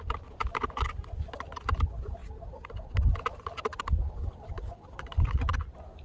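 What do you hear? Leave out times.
Spoon stirring a thick creamy hair-colour mask in a plastic dye bowl.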